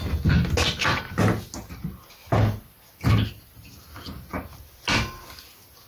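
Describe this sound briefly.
Irregular knocks and clicks of a plastic handle, metal bolts and grinder parts being handled and set down on wooden boards.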